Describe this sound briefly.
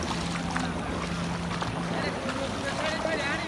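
Floodwater swishing and splashing around people wading through it, with wind buffeting the microphone and voices in the background.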